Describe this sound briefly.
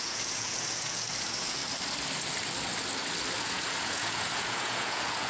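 Small waterfall splashing down a rock face onto stones and leaves.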